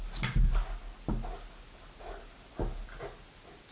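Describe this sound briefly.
A dog's claws and paws scrabbling, clicking and thumping on a hard wooden floor as she pounces and spins after a laser dot, in irregular bursts with several flurries of quick clicks.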